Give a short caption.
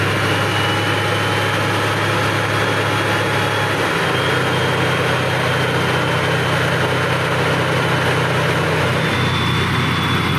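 Tank driving off on a dirt road: its engine runs with a steady low drone and a faint high whine.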